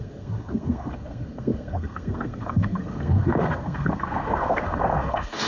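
Water sloshing and gurgling, with irregular small splashes. About five and a half seconds in it cuts suddenly to a brighter steady hiss with scattered clicks.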